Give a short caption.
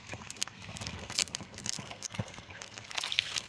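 Sea water sloshing and splashing against a small wooden outrigger boat, with many sharp taps and knocks on the wooden hull as a fishing line is hauled in by hand.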